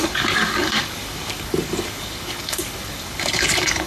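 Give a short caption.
Close-miked eating of candy: bursts of biting, crunching and chewing on sweets and lollipops, separated by quieter gaps with scattered small clicks.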